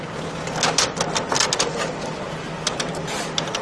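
Office machines clattering in irregular runs of sharp, typewriter-like clicks, loudest about a second in, over a steady low electrical hum.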